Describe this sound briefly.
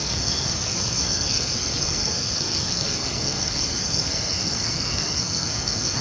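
A steady, high, even insect chorus, with a brighter buzzing tone swelling over it a few times.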